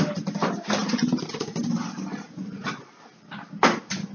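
Mini-hockey play with goalie gear on a wooden floor. There is a hard thump at the start, then about three seconds of scuffling under a low voice-like sound. Three short, sharp knocks follow near the end.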